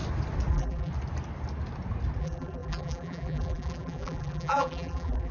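A hungry young dog's claws clicking and tapping on a concrete floor as it shuffles and rises up for treats, in sharp irregular clicks over a steady low rumble. A short voice-like sound comes about three-quarters of the way through.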